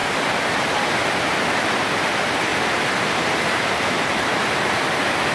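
Mountain river whitewater rushing over boulders: a steady, unbroken rush of water.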